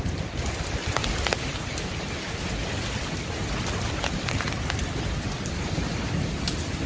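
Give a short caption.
Thunderstorm wind gusting in a low rumble, with scattered ticks of raindrops.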